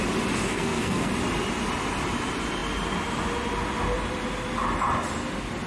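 Madrid Metro Serie 3400 electric train moving through the station: steady rail and running rumble with a faint motor whine slowly rising in pitch. A brief higher tone sounds about four and a half seconds in.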